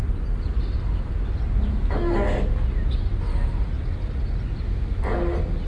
鹽埕區, Kaohsiung City - In the dock
In the dock, Birds singing
Kaohsiung City, Yancheng District, 真愛碼頭, 14 May, 05:47